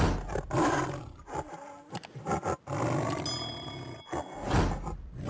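Tiger roaring: a series of loud, rough roars, the strongest near the start, about a second in, and near the end.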